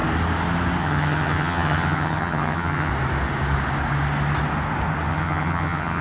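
Steady low outdoor rumble, with a faint click about halfway through.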